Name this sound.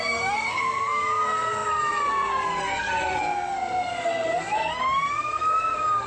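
fire truck siren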